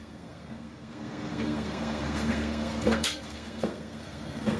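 Small metal engine parts clinking as they are handled, with one sharp metallic clink about three seconds in and a lighter one near the end, over a steady low hum.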